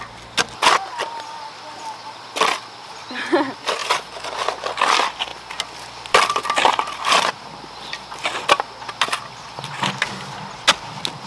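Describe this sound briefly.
Metal blades of a shovel and a hoe striking and chopping into dry, stony garden soil.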